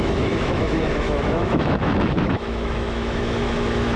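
125 cc single-cylinder KTM motorcycle engine running under way, heard through heavy wind noise on the microphone. About halfway through the loudness dips briefly, then the engine holds a steady note.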